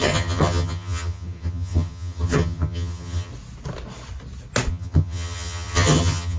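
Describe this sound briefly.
Irregularly spaced light clicks and knocks, a dozen or so, with quiet between them, like things being handled and set down.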